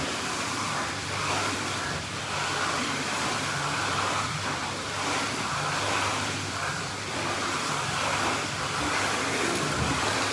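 Steady rush of churning pool water with a low hum under it.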